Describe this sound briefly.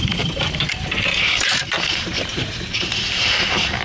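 A gaffed fish being brought aboard and handled on a small boat's deck.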